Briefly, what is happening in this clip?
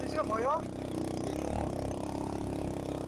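Small motorcycle engine running continuously under load, heard from the pillion seat as the bike climbs a steep track; its note rises and falls a little with the throttle.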